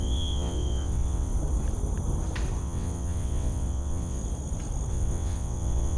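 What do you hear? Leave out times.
Insects chirping in a steady, high-pitched chorus, with a lower chirp that comes and goes, over a low rumble and a few faint clicks.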